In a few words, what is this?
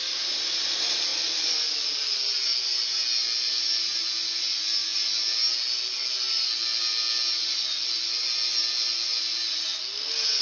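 angle grinder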